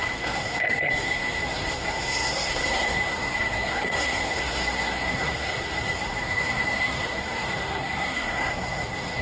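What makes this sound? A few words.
timing beeper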